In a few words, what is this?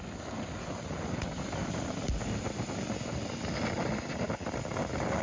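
firework fountain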